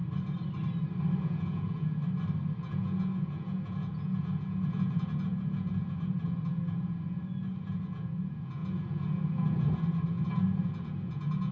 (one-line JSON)
{"title": "wind on a metal telephone pole, Istanbul", "date": "2010-02-22 15:00:00", "description": "heavy wind blowing across a metal telephone pole on Burgazada", "latitude": "40.88", "longitude": "29.06", "altitude": "39", "timezone": "Europe/Tallinn"}